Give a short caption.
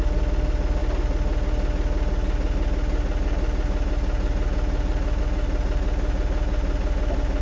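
John Deere 5065E tractor's diesel engine running steadily at idle while its front loader lifts a hanging band saw.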